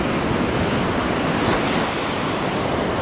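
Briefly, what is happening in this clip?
Ocean surf breaking and washing on a beach, with wind rumbling on the microphone.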